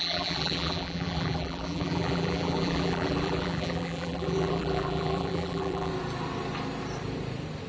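Motor scooter engine pulling away, starting with a short louder burst, then running steadily and slowly fading as the scooter rides off.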